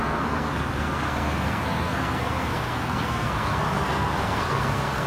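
Steady hum of road traffic, an even wash of passing-car noise with no distinct events.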